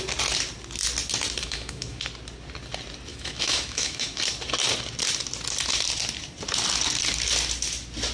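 Wrapping crinkling and rustling as it is handled, in irregular bursts with many sharp clicks.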